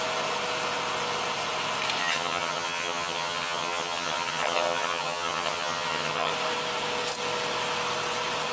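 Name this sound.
engine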